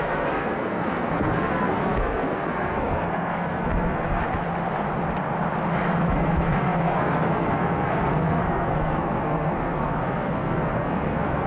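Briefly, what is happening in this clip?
Whitewater rapids rushing steadily around a kayak, with scattered low knocks and splashes from the paddle and hull.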